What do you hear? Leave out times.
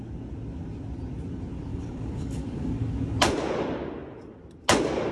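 Glock 43x 9mm pistol firing at an indoor range.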